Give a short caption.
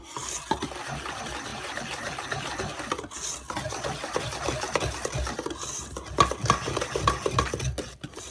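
Wire whisk beating chocolate muffin batter in a stainless steel bowl as flour is mixed in: a steady run of scraping and clicking of the wires against the metal.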